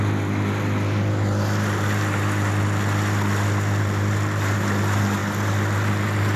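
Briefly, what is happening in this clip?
Small motorboat's engine running at a steady cruising speed: a constant low hum, with wind and water rushing past the moving hull.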